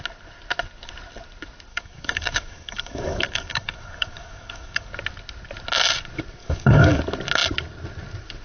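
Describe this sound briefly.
Underwater recording of scattered faint clicks and crackles.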